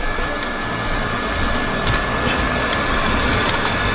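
Electric hot-air blower running steadily with a thin high whine, heating the screen glue so the cracked glass can be pried off. A few faint light clicks sound over it.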